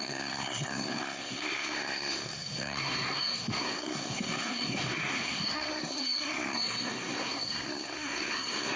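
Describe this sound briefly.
Outrage Fusion 50 radio-controlled helicopter flying 3D aerobatics: a steady high whine under the whoosh of the rotor blades, its pitch rising and falling with each manoeuvre.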